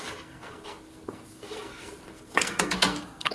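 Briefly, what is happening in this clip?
Metal tools and parts being handled on a workbench: a series of clinks and knocks with a scraping rub.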